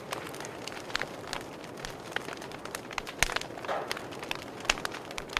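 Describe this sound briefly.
Charcoal grill under skewered kebabs and chicken crackling and sizzling: irregular sharp pops and snaps over a steady hiss.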